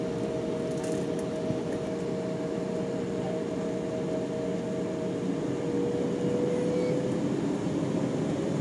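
Jet airliner engines heard from inside the cabin while taxiing onto the runway: a steady hum with a faint high whine that fades out a little past halfway, the rumble getting slightly louder near the end.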